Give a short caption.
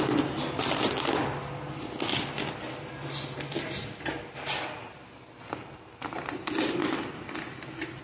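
Packing tape and bubble wrap being torn and crumpled by hand: irregular rips and crinkles as a wrapped parcel is opened.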